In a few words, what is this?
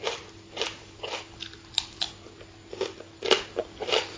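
chewing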